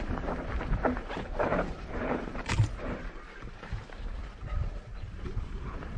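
Mountain bike ridden downhill on a rough dirt trail: tyres rolling over stones and the bike rattling with irregular knocks, over a steady low rumble of wind on the microphone.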